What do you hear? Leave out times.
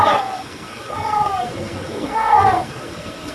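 A cat meowing faintly over and over.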